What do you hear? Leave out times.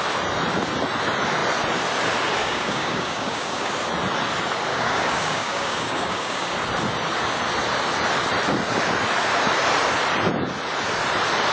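Steady rushing noise of wind on the microphone mixed with river water, swelling and easing.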